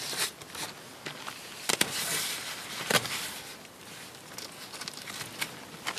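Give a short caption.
Rustling and small clicks as a lightweight Naturehike tent is handled and pitched.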